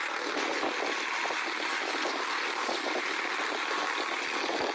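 Quarter midget race cars' small engines running at speed around the oval, a steady, continuous engine noise from several cars at once.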